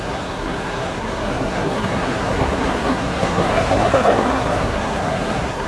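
Mahindra Thar wading through a shallow rocky river crossing, its tyres churning and splashing water and mud. The splashing swells, loudest about three and a half to four and a half seconds in as the vehicle passes close, then eases.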